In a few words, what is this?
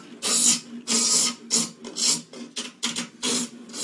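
woodworking tool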